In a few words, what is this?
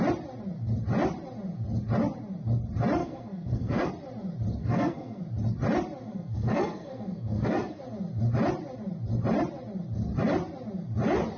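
rotary engine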